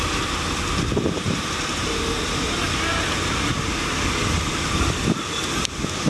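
Steady low outdoor rumble, with a few short knocks near the end.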